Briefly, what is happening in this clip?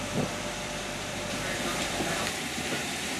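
Steady mechanical drone of a parked airliner and its gate machinery, heard from the jet bridge.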